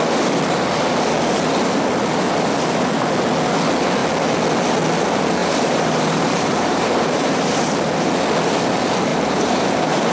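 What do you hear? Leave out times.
Steady rushing noise of wind and water, even throughout with no distinct events.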